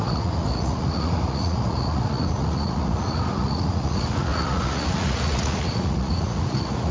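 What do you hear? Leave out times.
Wood fire burning in a fireplace, with a low rumble and occasional sharp pops and crackles from the logs.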